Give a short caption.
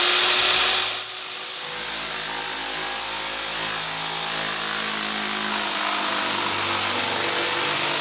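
Handheld electric sheet-metal shear cutting 20-gauge steel sheet.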